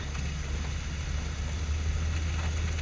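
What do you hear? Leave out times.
Studebaker M29C Weasel's six-cylinder engine running steadily as the tracked vehicle drives, a low, even hum.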